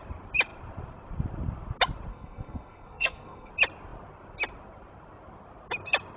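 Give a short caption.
Peregrine falcon calling.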